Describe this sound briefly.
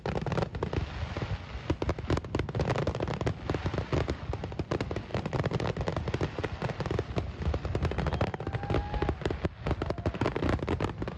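Fireworks finale: aerial shells bursting in rapid, continuous succession, with deep booms overlapping without a break.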